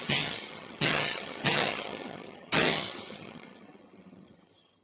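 Gunshots: four single sharp shots spaced roughly a second apart, each followed by a long echo. After the last, nearly three seconds in, the echo fades away.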